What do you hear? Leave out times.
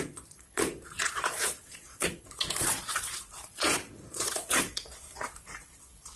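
Hands squishing, stretching and folding a large mass of slime mixed with clay and glitter: irregular sticky crackles and pops.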